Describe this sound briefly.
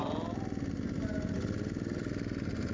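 Yamaha XT250's single-cylinder four-stroke engine running at steady, low revs as the bike rolls along.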